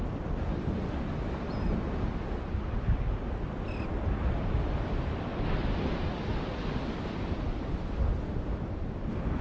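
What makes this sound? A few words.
ocean waves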